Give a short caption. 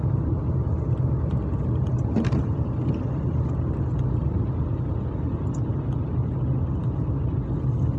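Steady low rumble of a car's engine and tyres on a wet road, heard from inside the moving car's cabin.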